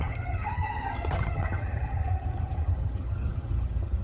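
A cat's long, drawn-out yowl lasting about three seconds, with a sharp click about a second in.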